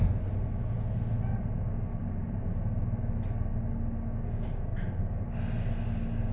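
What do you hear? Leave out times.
Tobu 10030 series electric commuter train heard from inside the car while running: a steady low rumble of motors and wheels on the rails, with scattered short clicks from the track.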